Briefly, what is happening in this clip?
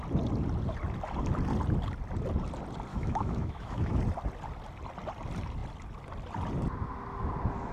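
Wind buffeting the microphone while a kayak is paddled across open water, the paddle blades dipping and splashing in a loose rhythm.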